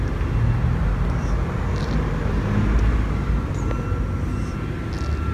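Steady low rumble of outdoor background noise, typical of distant traffic, with a few faint high chirps.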